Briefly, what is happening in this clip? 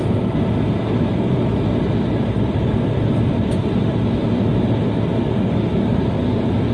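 Jet airliner cabin noise heard from a window seat: a loud, steady rush of engine and air noise.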